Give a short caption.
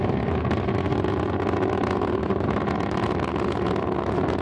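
Atlas V rocket's RD-180 first-stage engine heard from the ground as it climbs away: a loud, steady rumble with a slowly wavering texture.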